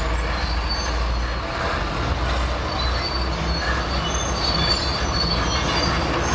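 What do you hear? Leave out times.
Shantui SD22 crawler bulldozer working, its diesel engine running steadily under load while the steel tracks squeal and clank.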